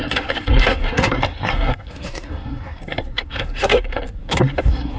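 Metal-cased car stereo and its bundle of wires rattling and clicking as the head unit is pushed into the dashboard radio slot, with a few separate sharp clicks near the end.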